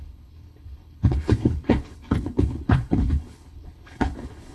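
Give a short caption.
Cardboard box crackling and scraping as a large dog climbs into it and settles.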